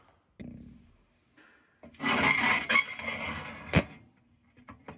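Steel canopy plate of an old ceiling light fixture being worked loose by hand: a harsh scrape of about two seconds, ending in a sharp knock, then a few light ticks.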